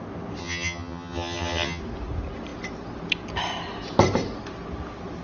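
A glass coffee mug with a metal spoon in it set down on a countertop: one sharp knock with a short ring about four seconds in. Before it come a few faint clicks and rustles of handling.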